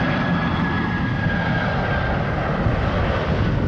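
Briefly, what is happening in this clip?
Boeing 747-400 jet engines at takeoff power: a loud roar with a high whine that falls slightly.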